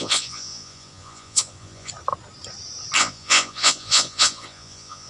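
Wet lip smacks and sucking clicks as a man sucks honey from a stingless-bee honeycomb held to his mouth: a few sharp smacks near the start, then a quick run of about five a little past halfway.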